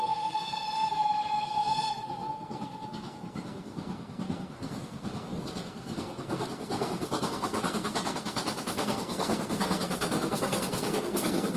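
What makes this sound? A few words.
steam train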